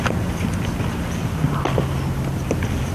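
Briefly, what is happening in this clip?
Sharp leather pops of a softball being fielded into a fielder's glove.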